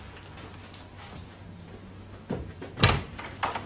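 A door being opened: a few sharp knocks and clicks of the latch and door, the loudest about three seconds in, after a quiet stretch.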